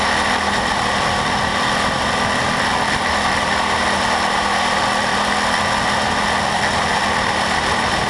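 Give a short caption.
Quarter midget race car's single-cylinder engine running hard at a steady speed, heard close up from a camera mounted on the car: a loud continuous drone that barely changes pitch through the laps.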